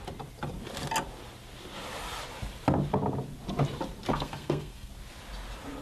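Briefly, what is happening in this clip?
Scattered knocks, taps and rubbing as objects are handled on a wooden desk, a trophy among them, in a small room.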